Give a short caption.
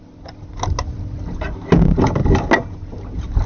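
Outboard motor idling with a steady low hum, under splashing water and several sharp knocks against the boat.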